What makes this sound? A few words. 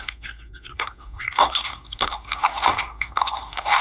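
clay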